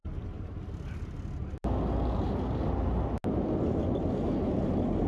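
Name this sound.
boat engine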